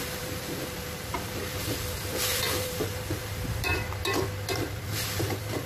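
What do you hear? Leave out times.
A spatula scraping and stirring a thick ground chilli, shallot and garlic paste in an aluminium wok, with a soft sizzle as the paste is dry-fried in oil until the oil separates out.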